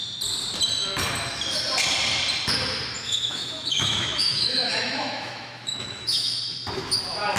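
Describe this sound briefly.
Basketball game in a gym: a basketball bouncing on the hardwood floor, sneakers squeaking and players calling out, echoing in the hall.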